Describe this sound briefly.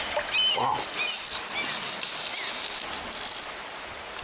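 Birds calling.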